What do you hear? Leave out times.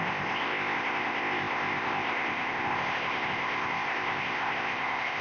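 Countertop blender running steadily, pureeing fresh tomatoes, habanero peppers and onion.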